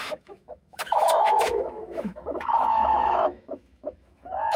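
Broody hen squawking harshly in two long calls, about a second in and again around three seconds, with a short sharp sound near the end. This is the protest of a hen sitting on eggs when a hand is pushed under her.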